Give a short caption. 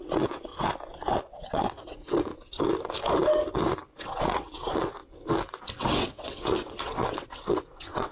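Close-miked crunching and chewing of hard, coloured ice cubes.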